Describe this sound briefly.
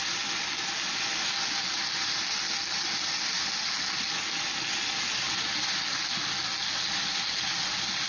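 Steady frying sizzle from a kadai where Malabar spinach, potato and other vegetables have just been added on top of a fried spice paste and fish head.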